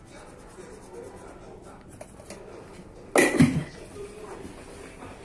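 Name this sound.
knock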